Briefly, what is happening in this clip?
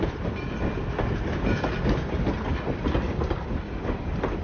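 Steam locomotive chime whistle sounding the grade-crossing signal.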